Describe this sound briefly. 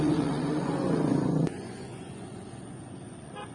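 A loaded Mitsubishi Fuso Canter dump truck's diesel engine running loud as it passes close.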